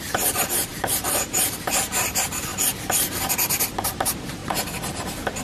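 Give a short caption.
Pencil sketching on paper.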